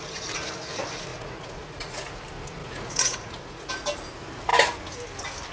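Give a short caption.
A metal spoon and tongs clinking and scraping against stainless-steel bowls over a steady background hum.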